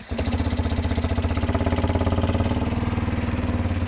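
Yamaha WR125's single-cylinder four-stroke engine fires up about a third of a second in and settles into a steady, evenly pulsing fast idle. The quick tick-over is due to a split inlet manifold boot.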